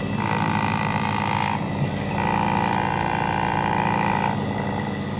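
Handheld Dolphin infrared electric vibrating massager running, its motor humming steadily while pressed against the forearm. A higher buzz cuts in and out three times over the hum.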